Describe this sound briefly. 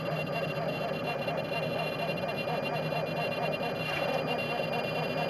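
Detroit Diesel Series 60 truck engine running steadily at high idle during warm-up after a cold start. Over it.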